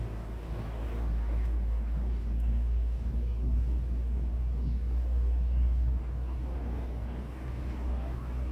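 Tourist train riding along a town street: a steady low rumble of its engine and running gear, growing louder about a second in.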